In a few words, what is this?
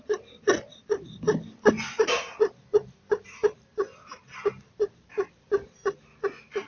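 cat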